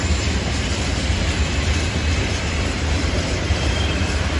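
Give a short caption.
Long freight train of open-top wagons rolling past at steady speed: a continuous heavy rumble of steel wheels on rail.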